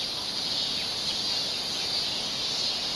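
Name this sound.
insects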